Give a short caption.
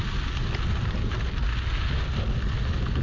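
Mountain bike riding a dirt trail, heard through a handlebar-mounted GoPro Hero 8: steady wind rumble on the microphone over the grainy rush of the tyres rolling on dirt.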